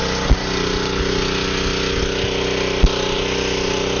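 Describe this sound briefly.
Small portable generator's engine running steadily under a 1000-watt load of halogen work lights.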